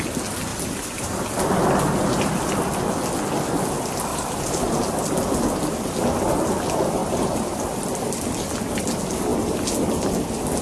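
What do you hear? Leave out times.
Heavy rain falling steadily, with a fine patter of drops over a continuous low rumble of thunder.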